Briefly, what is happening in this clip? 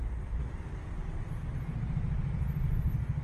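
Steady low rumble of city street traffic.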